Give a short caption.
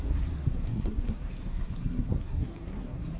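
Wind buffeting the microphone, with choppy water lapping against a bass boat's hull.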